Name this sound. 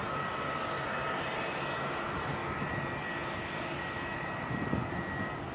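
jet engine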